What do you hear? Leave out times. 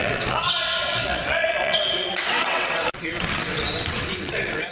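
Live basketball game sound in a gym: voices calling out and the ball bouncing on the hardwood floor.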